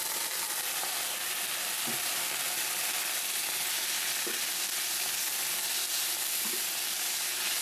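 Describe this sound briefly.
Chicken intestines hitting hot oil and garlic in a stainless steel pan.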